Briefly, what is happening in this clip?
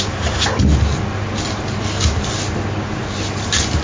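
Siberian kitten playing on and around a hard diatomaceous-earth bath mat.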